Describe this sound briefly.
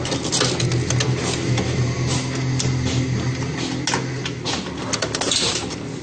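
Hands handling cables and connectors inside a desktop PC case: scattered plastic and metal clicks and rattles.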